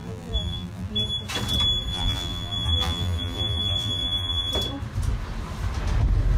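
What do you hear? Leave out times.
Tram door-closing warning signal: a high beep sounding several times.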